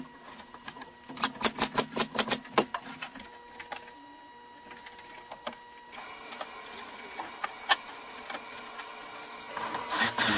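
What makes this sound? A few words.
tool clicks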